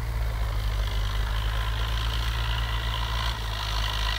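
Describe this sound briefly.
Tractor diesel engine running steadily with a low drone.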